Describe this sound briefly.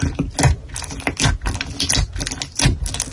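White slime mixed with small foam beads being pressed, stretched and pulled by hand.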